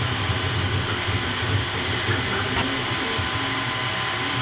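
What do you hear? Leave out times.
Creality K1 Max 3D printer running: a steady whir of its cooling fans with a high whine.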